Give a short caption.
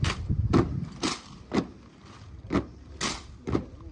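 A drill team's rifle drill in unison.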